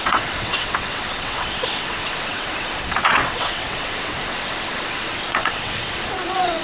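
A few sharp clicks and knocks, the loudest a short cluster about three seconds in, and a faint brief falling animal call near the end.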